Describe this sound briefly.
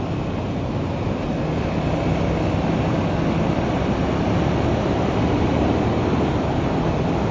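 Wind noise on an action camera's microphone aboard a motorcycle at highway speed: a loud, steady rush with no let-up.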